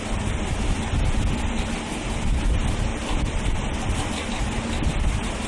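Wind-like noise on the microphone: a low, uneven rumble with no clear pitch.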